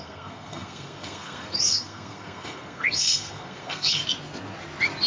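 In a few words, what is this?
animal call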